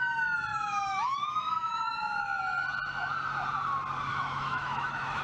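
Ambulance siren sounding as the ambulance drives off. At first two slow wailing tones glide, one sinking and then swooping back up just over half a second in. From about two and a half seconds in they change to a rapid yelp.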